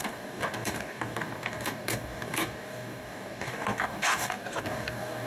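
Plastic keycaps clicking on the Cherry MX switches of a mechanical keyboard as they are pressed down: about a dozen sharp clicks at irregular spacing, with a faint steady hum beneath.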